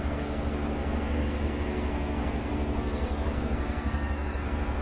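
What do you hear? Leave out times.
Heavy diesel engine of a tugboat pushing a ferry barge, running steadily: a low, even drone with a constant hum.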